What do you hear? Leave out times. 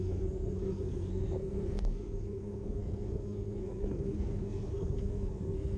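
Steady low rumble with a constant mid-pitched hum from a vehicle carrying the camera along a bumpy riverside path, with small knocks here and there.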